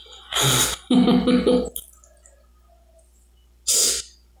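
A woman with a mouthful of food makes a quick breath, then a quick run of about four short voiced sounds through closed lips, and near the end another sharp breath through the nose.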